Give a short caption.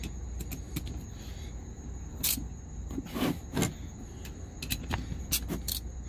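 Scattered light clicks and taps of metal parts on a GTP38 turbocharger being handled as its turbine-housing bolts are snugged by hand, over a faint steady hum.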